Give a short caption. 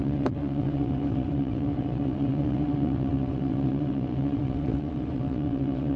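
Intercity coach heard from inside the cabin while it drives on a highway: a steady engine and road drone.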